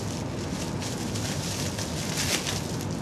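Plastic bubble wrap crinkling and rustling as it is pulled off a ceramic mug, a run of small crackles that is busiest about two and a half seconds in.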